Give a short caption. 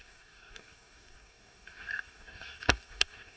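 Wind rumbling on an action camera's microphone.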